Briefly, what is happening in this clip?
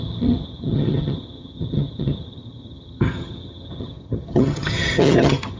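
Laptop keys and touchpad buttons being tapped: light, irregular clicks.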